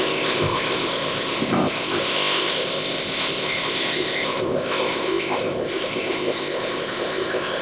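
Steady hiss of water circulating and aerating in guppy-farm tanks (water trickling in through the flow-through in-out plumbing and air lines bubbling), with a faint low hum underneath.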